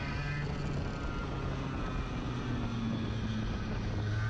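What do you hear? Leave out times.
Racing go-kart engine heard from the driver's seat.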